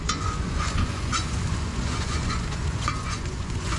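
A slotted steel spatula scraping and chopping an omelette on a flat iron griddle, with a few sharp scrapes and taps of metal on metal over the steady sizzle of frying egg.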